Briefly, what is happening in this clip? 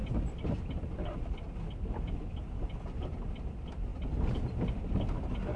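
Vehicle driving slowly on a gravel road, heard from inside the cab: a steady low rumble of engine and tyres, with frequent small clicks and rattles.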